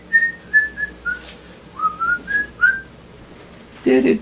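A man whistling a tune off-camera, a run of single clear notes, several sliding up in pitch, in two short phrases. Near the end a voice is heard.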